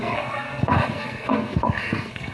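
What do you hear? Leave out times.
A wooden utensil knocking against the side of a metal cooking pot as the mustard greens are stirred, about nine sharp, irregular knocks.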